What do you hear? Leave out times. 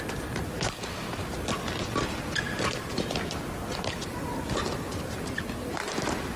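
Badminton rally.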